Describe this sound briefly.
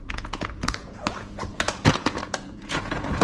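Parchment paper crinkling as it is spread over a metal baking tray, with scattered taps and clicks of handling.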